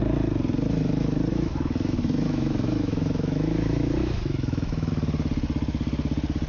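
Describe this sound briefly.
Dirt bike engine running under constantly changing throttle while riding a rough trail, its pitch rising and falling again and again.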